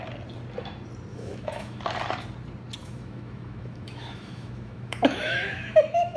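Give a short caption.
A woman's faint breaths and mouth noises over a low steady room hum.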